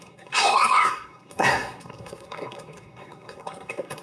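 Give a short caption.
Thick tomato sauce bubbling in a pan on high heat: a stream of small soft pops and spits over a low steady hum. The popping is strong enough to spatter sauce.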